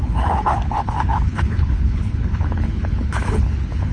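Bubble tea with tapioca pearls being sucked up through a wide plastic straw: a run of short slurps in the first second and a half, then a brief hiss a little after three seconds, over a low steady rumble.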